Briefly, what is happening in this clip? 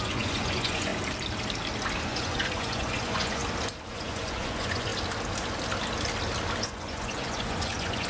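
Water trickling and splashing steadily into a flooded basement sump pit.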